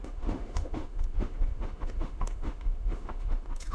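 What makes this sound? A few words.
eating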